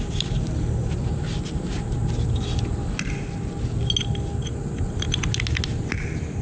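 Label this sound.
metal tools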